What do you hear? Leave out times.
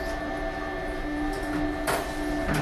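Cab sounds of a Nishitetsu 7050 series train standing at a platform: a few sharp clicks.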